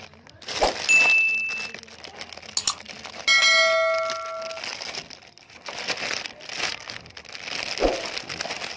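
Thin plastic packaging bag crinkling and rustling as a toy dump truck is unwrapped by hand, with a few sharp clicks of handling. About three seconds in, a loud bell-like ring fades out over a second or so, after a shorter high ding about a second in.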